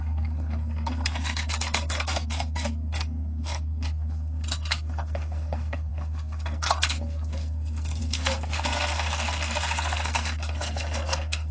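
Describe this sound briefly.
Hand tools working the brace's nuts and bolts: a ratchet wrench clicking in irregular runs.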